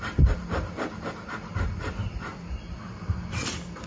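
Short breaths blowing on a spatula of hot, steaming cauliflower cheese sauce to cool it, with a soft thump about half a second in.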